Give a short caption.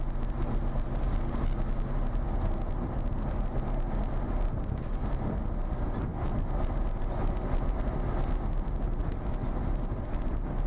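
Inside a vehicle's cabin while driving along a highway: a steady engine and exhaust drone over road and wind noise.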